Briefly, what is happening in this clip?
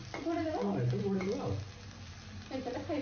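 Vegetables sizzling in oil in a wok, stirred with a spatula that scrapes and knocks against the pan.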